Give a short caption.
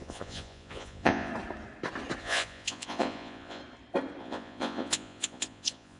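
Irregular metallic clinks and knocks of hand tools at work on a car in a repair workshop: a dozen or so sharp taps, some with a short ring.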